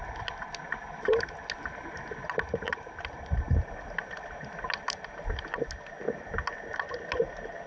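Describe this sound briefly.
Underwater sound picked up by a camera submerged near the seabed: many irregular sharp clicks and pops over a faint steady hum.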